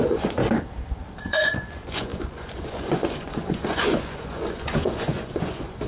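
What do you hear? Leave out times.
A large flat cardboard shipping box being handled and the tabletop slid out of it.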